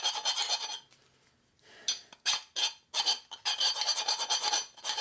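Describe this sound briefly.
Hand file scraping across the edges of a cut steel tube piece, deburring it in repeated strokes.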